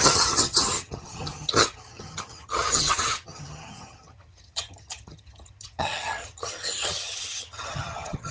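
A person eating sheep's head meat by hand, with loud slurping and sucking at the meat and sauce. It comes in bursts: a sharp one at the very start, another about two and a half seconds in, and a longer stretch through the last three seconds.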